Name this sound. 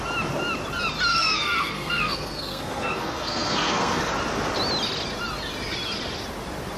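waves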